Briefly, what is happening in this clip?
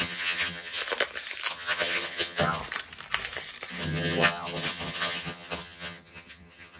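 A Pokémon Lost Origin booster pack's foil wrapper crinkling and tearing as it is opened by hand.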